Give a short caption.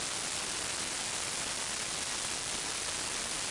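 Steady rush of wind and hiss on the microphone of a small camera mounted under the wing of an RC model plane in flight, with no motor tone standing out.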